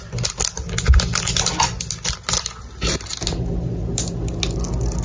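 Foil Yu-Gi-Oh! booster pack wrapper crinkling in the fingers and being snipped open along its crimped top with scissors: a run of sharp crackles and clicks.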